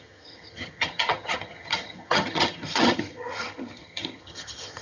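Sheet-metal top cover of a cassette deck being put back on: a series of irregular clicks, knocks and brief scrapes of metal, the loudest knock about two and a half seconds in.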